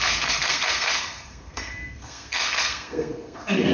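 Camera shutters clicking in rapid bursts, densest in the first second, then in shorter bursts later, with a brief louder sound just before the end.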